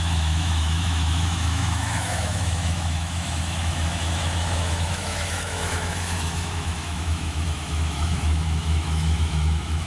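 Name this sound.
truck engine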